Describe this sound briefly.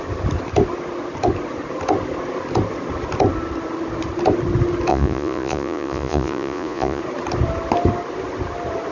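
Children's books being handled and their pages flipped.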